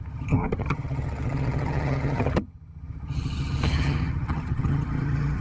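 KTM 390 Adventure's single-cylinder engine idling with a rapid, even pulse; a sharp click comes just under two and a half seconds in, the engine sounds quieter for a moment, then runs on at a smoother, steadier note near the end.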